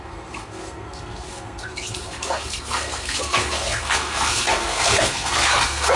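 A Shiba Inu paddling through water in a bathtub, splashing. The splashing starts about one and a half seconds in, grows louder and more irregular, and cuts off suddenly.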